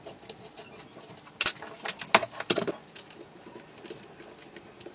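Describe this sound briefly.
Clicks, knocks and light clatter of metal and wooden airgun parts being handled and fitted together.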